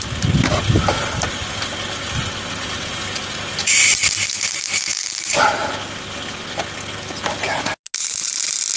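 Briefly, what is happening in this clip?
MIG welder laying short runs of weld on the steel outer sill of a Triumph Spitfire: three bursts of crackling arc.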